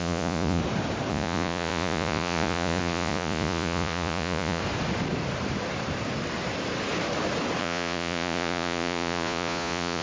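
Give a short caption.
Ocean surf washing on a beach, with wind buffeting the microphone.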